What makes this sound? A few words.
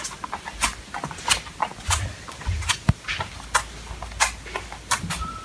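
kitten paws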